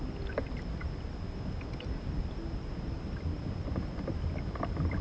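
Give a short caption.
Kayak on calm sea water: a steady low rumble of water against the hull with scattered small clicks and knocks, and a thin steady high whine over it.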